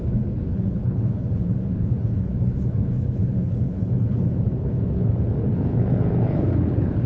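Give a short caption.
Car driving, with a steady engine and road drone.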